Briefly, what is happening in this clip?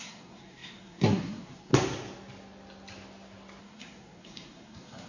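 Dishes and tableware being handled on a dining table during a meal: a brief rustle.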